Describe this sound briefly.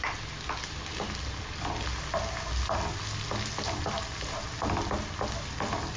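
Chopped onions sizzling in hot fat in a nonstick wok: a steady frying hiss. Over it come repeated knocks and scrapes of a wooden spatula stirring against the pan, in bunches.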